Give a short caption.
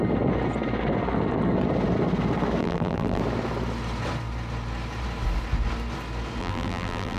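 Helicopter running, with a steady engine drone and the fast chop of its rotor.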